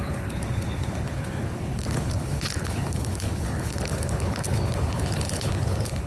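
A teepee-stacked stick fire catching and burning, dry wood crackling and popping with sharp cracks scattered through, more of them from about one and a half seconds in, over a low steady rumble.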